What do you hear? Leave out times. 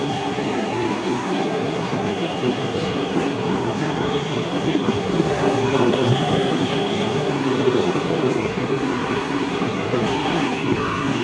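Eastern Railway ICF-built EMU local train running past.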